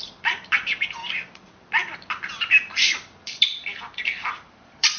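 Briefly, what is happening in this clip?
Budgerigar warbling and chattering.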